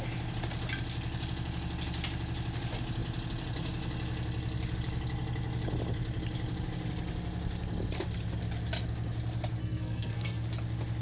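Fishing boat's engine running steadily at a low, even pulse, with a few sharp knocks and clatters on top.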